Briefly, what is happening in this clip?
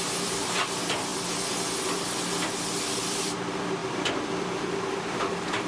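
Wide belt sander running with a steady hum.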